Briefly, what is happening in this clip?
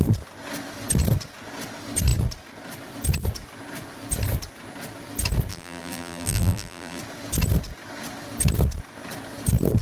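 Pyramid tea bag tagging machine running.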